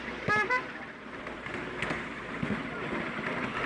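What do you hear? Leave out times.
Miniature railway train running steadily along its track.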